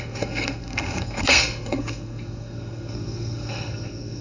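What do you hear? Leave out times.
Plastic ink cartridges being handled and pushed into a Brother MFC-440CN inkjet printer's cartridge bay.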